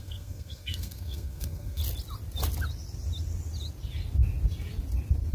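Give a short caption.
Small birds giving short, high, downward-sliding chirps, with scattered faint taps of birds pecking at a plastic seed feeder.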